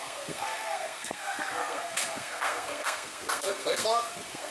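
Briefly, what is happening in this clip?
Indistinct voices of people on a football sideline talking and calling out, not forming clear words.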